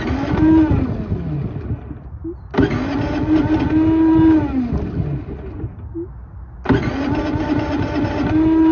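The electric starter of a Predator 3500-watt inverter generator cranks its engine three times, each try lasting about two seconds. Each try starts with a sharp click and winds down in pitch at the end. The engine does not catch.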